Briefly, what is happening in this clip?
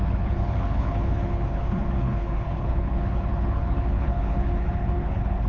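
Kenworth K200 cabover's Cummins diesel engine heard from inside the cab while driving, a steady drone whose pitch steps up and down several times, over road noise.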